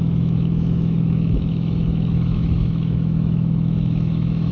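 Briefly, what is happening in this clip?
Steady wind buffeting the microphone of a camera riding with a parasail high above the sea, over a constant low drone.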